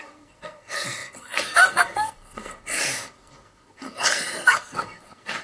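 Two bursts of laughter, about half a second in and about three and a half seconds in, while a small wet dog rolls and rubs itself on a carpet.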